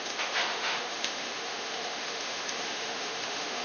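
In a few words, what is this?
frying food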